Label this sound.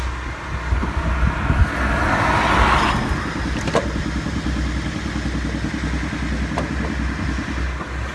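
engine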